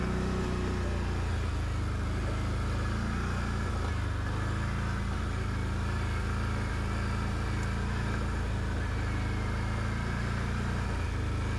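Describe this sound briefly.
ATV engine running at low trail speed, its note wavering a little up and down as the throttle changes.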